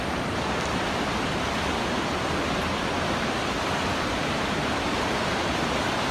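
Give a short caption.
The West River in flood, running high and fast: muddy water rushing over submerged boulders in a steady, unbroken rush.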